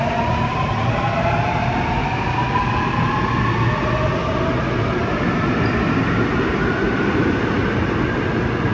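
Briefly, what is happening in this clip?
Seoul Subway Line 8 electric train pulling out of the station.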